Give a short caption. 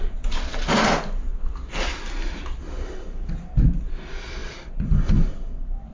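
Handling noises of wall tiling.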